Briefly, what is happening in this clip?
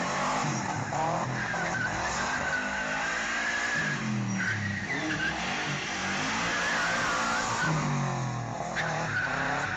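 Subaru Forester converted to rear-wheel drive, drifting: its tyres squeal in long wavering skids while the engine revs rise and fall over and over.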